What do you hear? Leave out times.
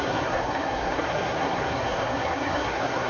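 Steady low electrical hum with a faint even hiss.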